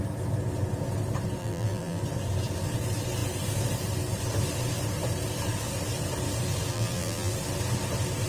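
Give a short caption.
Food sizzling in a wok as it is stir-fried with a spatula, with a few sharp knocks of the spatula against the pan.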